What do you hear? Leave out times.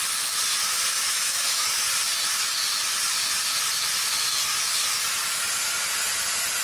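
Electric angle grinder with an abrasive sanding disc running against wood: a steady motor whine under a loud, continuous hiss as the disc grinds and sands the wooden piece into shape.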